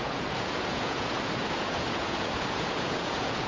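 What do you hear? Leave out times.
Rushing water of a small rocky stream pouring over stones and through whitewater riffles: a steady, even rush with no breaks.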